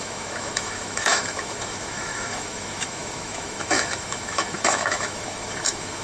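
Hard plastic clicking and knocking as a Bugs 4W hobby drone is handled: one sharp loud click about a second in, then a cluster of smaller clicks later on and a couple of single ones near the end.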